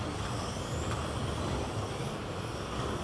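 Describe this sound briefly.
Electric slot-car motors running as the cars lap a multi-lane track.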